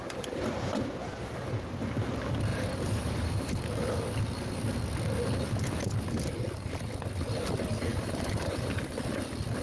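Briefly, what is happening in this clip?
A mountain bike riding over a rough dirt trail, with wind rushing on the microphone, the steady rumble of the ride, and several sharp knocks as the bike jolts over bumps.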